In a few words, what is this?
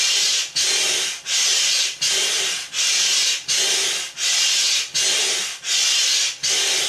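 hand pump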